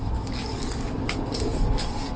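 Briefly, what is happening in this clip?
Fingers rubbing a patch of flip sequins on a board-book page: a faint, scratchy rustle in a run of short strokes.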